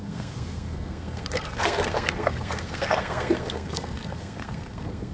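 Steady low wind rumble on the camera's microphone aboard a sit-on-top kayak, with a short flurry of small clicks and knocks about a second in.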